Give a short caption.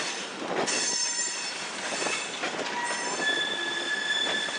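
Rail vehicle running along track, its wheels squealing in several high steady tones over the running noise, with clicking from the rails.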